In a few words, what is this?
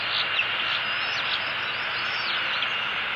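bird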